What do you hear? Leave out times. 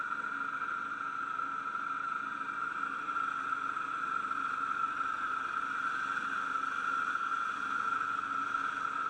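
Wright Stander stand-on mower running steadily while mowing grass, its engine drone under a steady high whine.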